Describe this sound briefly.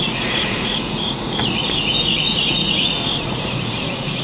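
Crickets and other field insects calling.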